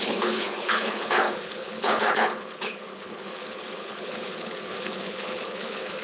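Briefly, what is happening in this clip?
Fried rice sizzling in a wok while a metal wok ladle scrapes and clanks against the pan.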